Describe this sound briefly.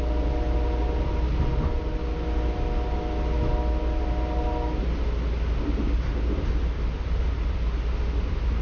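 Amtrak passenger train's locomotive horn sounding a held chord over the loud rush of the moving train.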